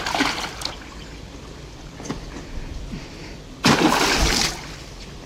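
Two splashes as chunks of banana stem are thrown into a water-filled concrete tank: one just after the start and a louder one about three and a half seconds in, each followed briefly by sloshing water.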